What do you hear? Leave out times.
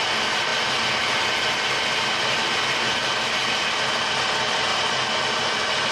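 Colchester Student metal lathe running steadily while a lathe tool rounds off the edge of a spinning copper disc.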